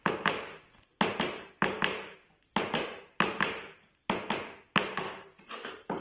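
Heeled folklórico dance shoes stamping flat-foot strikes (plantas) on a wooden dance board, alternating feet in a steady rhythm of sharp strikes, about one to two a second, with some strikes louder than others.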